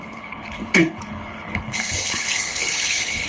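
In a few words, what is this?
bath tap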